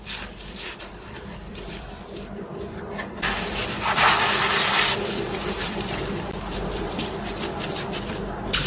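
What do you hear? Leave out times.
Kitchen tap running into a stainless steel sink as dishes are rinsed and a soapy sponge is worked.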